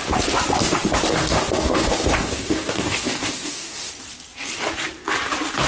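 Crinkling and rustling of a rolled diamond painting canvas and its plastic cover sheet being handled on a wooden table, with many small crackly clicks. It goes quieter for about a second past the middle, then picks up again near the end.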